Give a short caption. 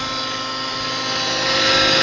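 Homemade helicopter's motor and rotor running with a steady, even-pitched whine.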